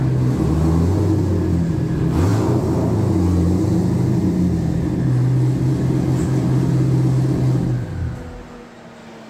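The twin-turbocharged LS7 V8 of a 2008 Corvette C6 Z06 running steadily, its pitch shifting up and down a couple of times. About seven and a half seconds in, the engine sound cuts away to something much quieter with a few faint falling tones.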